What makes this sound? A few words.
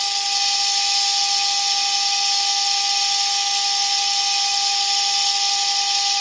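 lathe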